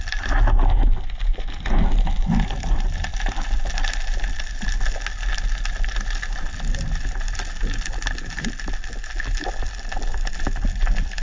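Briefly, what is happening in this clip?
Underwater sound picked up by a GoPro Hero 7 held on a pole during a freedive: a dense, steady crackle of small clicks over a constant high whine.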